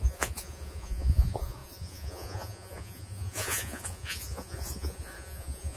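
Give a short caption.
Insects chirring steadily in the background, with scattered short knocks and rustles and a low steady rumble.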